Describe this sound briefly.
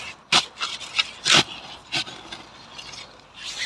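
A spade being driven into loose soil and worked through it.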